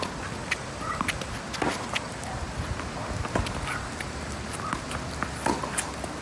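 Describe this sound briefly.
Tennis balls being struck by rackets and bouncing on the court during play.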